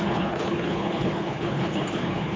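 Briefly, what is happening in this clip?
A motor's steady drone: one constant tone over a wash of noise.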